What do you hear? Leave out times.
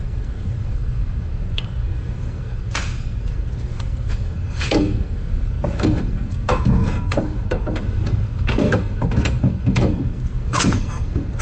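Irregular metal clicks and knocks of hand-tool work on a car, scattered over a steady low hum.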